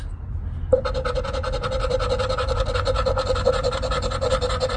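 A metal poker-chip scratcher scraping the latex coating off a scratch-off lottery ticket in rapid back-and-forth strokes. The scraping starts about a second in.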